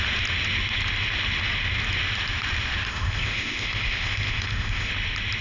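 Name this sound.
snow sliding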